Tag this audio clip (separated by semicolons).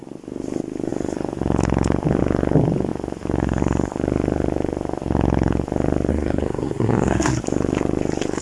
purr; pet; purring; cat